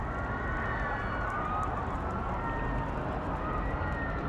Berlin Schillingstr. - distant christmas fun fair
sound (mostly shouting girls) of the nearby christmas fun fair between tall houses at schillingstr.
Berlin, Deutschland, 11 December 2011, 18:00